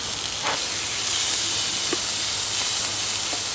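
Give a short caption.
Sausages sizzling in a frying pan over a Swedish torch, a fire burning inside a split log, as a steady frying hiss.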